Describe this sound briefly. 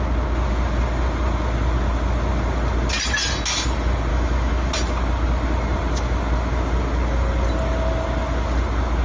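DE10 diesel-hydraulic locomotive running with a steady low engine rumble as it creeps along.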